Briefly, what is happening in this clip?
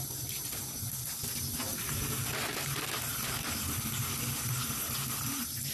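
Water running from a tap into a sink while fish and shrimp are cleaned under it, with scattered short knocks and clatter from the handling.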